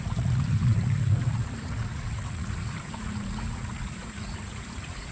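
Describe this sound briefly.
Shallow stream water running over rocks, a steady rushing trickle.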